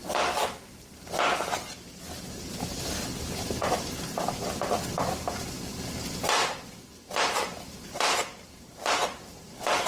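Kitchen knife slicing zucchini into half-moon slices, each stroke ending in a knock of the blade on the cutting board, about one a second, lighter and quicker taps through the middle.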